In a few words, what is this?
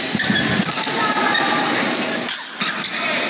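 badminton rally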